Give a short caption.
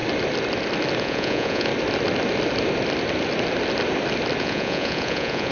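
Steady rush of wind and road noise on the microphone of a camera riding on a motorcycle at road speed.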